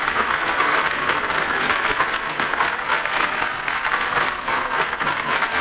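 Steady applause from a hall full of assembly delegates, greeting a resolution declared passed unanimously.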